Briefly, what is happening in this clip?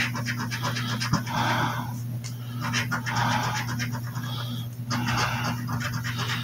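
A coin scraping the coating off a scratch-off lottery ticket in short, faint strokes, over a steady low hum.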